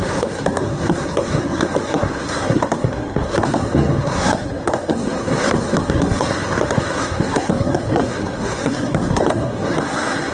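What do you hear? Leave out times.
Aerial fireworks display: shells bursting in quick, unbroken succession, dozens of sharp bangs with no pause.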